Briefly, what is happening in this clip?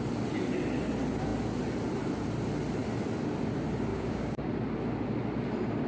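Steady running noise of a Sendai Subway Namboku Line train standing at an underground platform, with the hubbub of a crowd of passengers on the platform.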